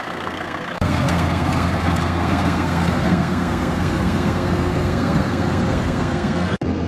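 Farm tractor's diesel engine running steadily as it strains to pull a loaded trailer stuck in mud. The sound jumps louder about half a second in and drops out for an instant near the end.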